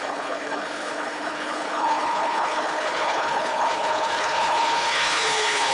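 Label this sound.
thickness planer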